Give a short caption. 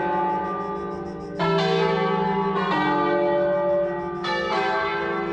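Church tower bells ringing the midday peal.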